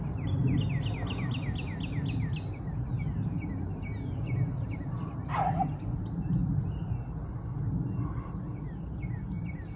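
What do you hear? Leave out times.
Outdoor field ambience.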